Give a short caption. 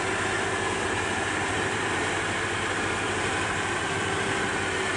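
WD102PRO rice combine harvester running steadily under load while cutting and threshing rice. The engine and machinery make a continuous drone with a steady hum through it.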